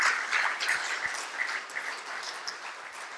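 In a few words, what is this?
applause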